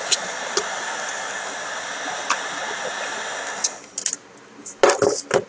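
Heat gun blowing with a steady fan rush, cutting off abruptly about three and a half seconds in. A quick run of sharp knocks and clicks follows, the loudest about four and a half seconds in.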